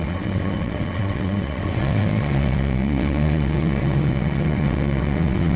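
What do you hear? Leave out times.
Cummins ISC diesel engine of a 1999 Nova Bus RTS transit bus running.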